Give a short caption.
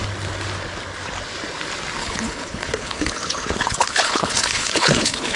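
Stream water running over riffles, with a hooked rainbow trout thrashing and splashing at the surface as it is brought into the landing net.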